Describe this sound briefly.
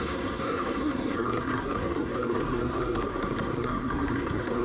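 Drill press running, spinning a small steel pin while sandpaper is held against it, a steady motor sound with the rasp of the abrasive.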